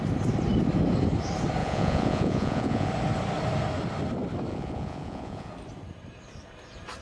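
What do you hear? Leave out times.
Street traffic sounds.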